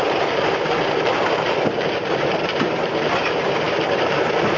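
Steady, loud noise of a Sentinel vertical-boiler steam locomotive heard from inside its cab, with no clear beat.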